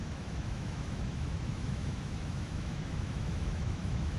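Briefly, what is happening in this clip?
Steady wind buffeting the camera microphone, mixed with ocean surf breaking on a rocky shore: a constant low rumble and hiss with no distinct events.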